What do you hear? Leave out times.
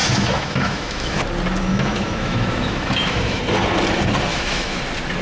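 Rear-loading garbage truck's engine running steadily while a blue recycling cart is tipped into the hopper.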